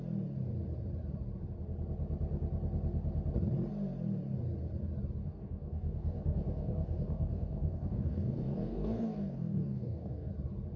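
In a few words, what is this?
motorcycle exhaust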